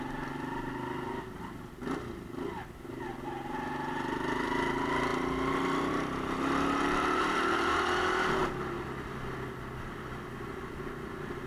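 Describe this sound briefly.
Romet Ogar Caffe 125 motorcycle's 125 cc single-cylinder engine accelerating through the gears, its pitch rising in several pulls with a drop at each shift.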